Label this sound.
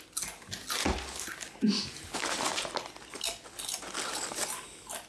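crisps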